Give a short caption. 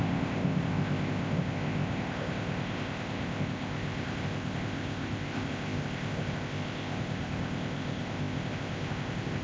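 Cabin running noise of a JR Central 313-series electric train, heard inside motor car KuMoHa 313-5006 while under way: a steady rumble of wheels on rail and running gear, with faint steady tones over it.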